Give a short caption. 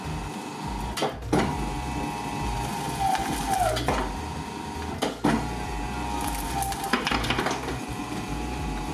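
A twin-shaft shredder's motor runs with a steady whine while its steel cutter discs tear apart a stuffed plush toy, with several sharp cracks along the way. The whine sags in pitch a few times as the torn fabric winds around the discs and slows the shredder.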